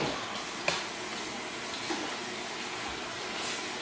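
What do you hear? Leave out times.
Warm tap water running steadily from a faucet over hands and a soapy makeup sponge as it is squeezed and rinsed in a sink.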